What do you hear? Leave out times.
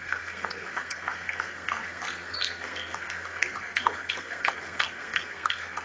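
Audience applauding.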